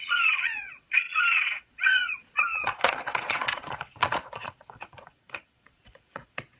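Quick high yapping barks like a small dog, several in the first three seconds, followed by hard plastic toy pieces clacking and rattling as they are picked up and set down.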